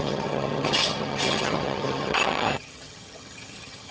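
Small drill press motor humming steadily while a steel bar is worked at it, with metal scraping and clatter and a sharp metallic clack about two and a half seconds in. Then the hum stops and only a few faint metal clicks are left, from a hand tap being turned into a hole in the steel bar.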